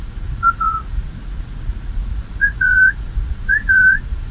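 Newborn puppies whimpering while they nurse: four faint, high, whistle-like whines, each a quick rise and then a briefly held note, the last two longer.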